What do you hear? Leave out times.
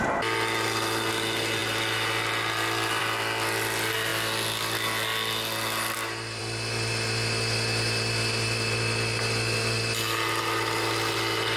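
Electric jointer running, its motor humming steadily while boards are fed across the cutter head; the cutting noise changes a few times.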